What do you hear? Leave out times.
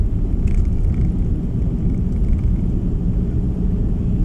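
A car driving on a snow-packed road, heard from inside the cabin: a steady low rumble of tyres and engine.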